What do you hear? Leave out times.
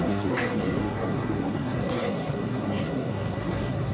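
Steady low rumble of site and traffic background noise, with a few light, sharp metallic clinks scattered through it.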